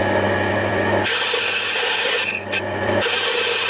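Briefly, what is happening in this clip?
Metal lathe taking a cut on a spinning bronze worm-wheel blank: a steady rasping cutting noise over the hum of the lathe motor.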